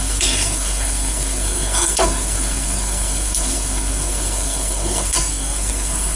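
A few light clicks of a steel wire skimmer and slotted spoon knocking against a steel kadhai, spaced a second or two apart, over a faint steady hiss from the pan of frying oil as the fried dal batti drain.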